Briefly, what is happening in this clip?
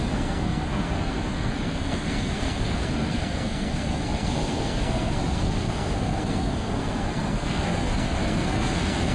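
Ocean surf breaking and washing ashore.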